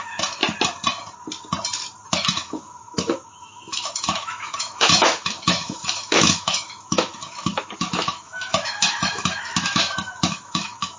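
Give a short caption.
Popcorn popping in a covered pan with a glass lid: sharp, irregular pops and ticks as kernels burst and hit the lid.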